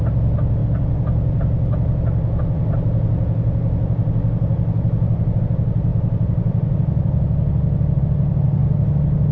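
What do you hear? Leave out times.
Scania P410 truck's 13-litre straight-six diesel running steadily under way, heard from inside the cab.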